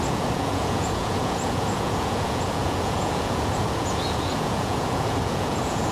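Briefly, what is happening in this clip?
Outdoor ambience: a steady low background noise.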